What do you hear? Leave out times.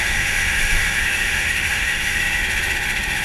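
Fantic TI sports moped's small two-stroke engine running under way, heard from the rider's seat.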